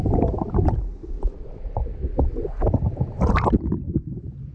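Muffled underwater sound picked up by an action camera in its waterproof housing: a low, steady rumble of water moving past as the diver swims, with scattered clicks and a short hissing burst about three and a half seconds in.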